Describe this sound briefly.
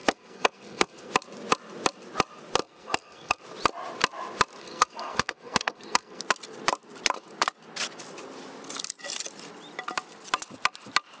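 Kitchen knife chopping on a wooden cutting board.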